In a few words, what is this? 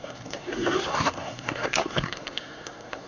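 rag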